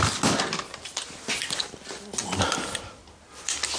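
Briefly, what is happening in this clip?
Hand tools clinking and knocking on metal engine parts: a scatter of sharp clicks and knocks.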